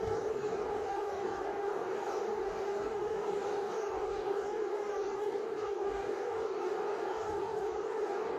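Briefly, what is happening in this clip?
London Underground train running, heard from inside the carriage: a loud steady drone with a held humming tone.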